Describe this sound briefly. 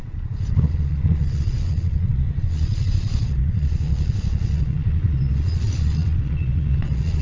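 Motorcycle engine running at low speed, heard from the rider's seat.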